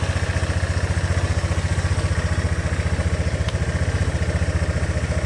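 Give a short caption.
Honda PCX 125 scooter's single-cylinder four-stroke engine idling steadily.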